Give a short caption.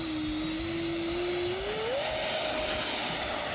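The 70mm electric ducted fan of an E-flite F-16 model jet spooling up for a takeoff roll.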